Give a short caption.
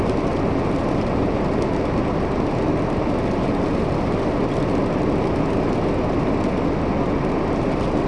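Steady road and engine noise of a car driving, heard from inside the cabin.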